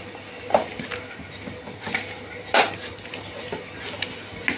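A spoon scraping and tapping against a plate while stirring chopped chicken filling, with a few scattered clicks and one louder tap about two and a half seconds in.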